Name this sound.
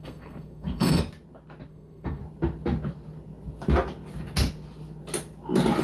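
blender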